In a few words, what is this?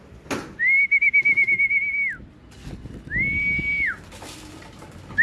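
whistle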